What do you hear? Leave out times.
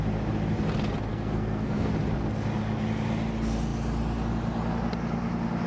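A road vehicle driving at steady speed: constant engine hum with tyre and road noise, heard from inside the vehicle.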